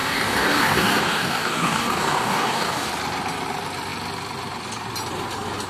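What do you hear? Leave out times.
Diesel engine of a Sonalika tractor pulling a trolley through loose sand close by, running steadily.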